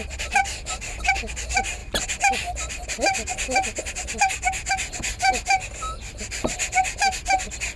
wasserorchester, quietsch pumpen - wasserorchester, quietsch pumpen 02
H2Orchester des Mobilen Musik Museums - Instrument Quietsch Pumpen - temporärer Standort - VW Autostadt
weitere Informationen unter
vw autostadt